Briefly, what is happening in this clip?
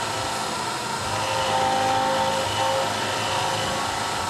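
CNC milling machine cutting solid steel under flood coolant: a steady spindle and cutter whine over the splash of coolant, its pitch strengthening now and then as the cutter works along the part.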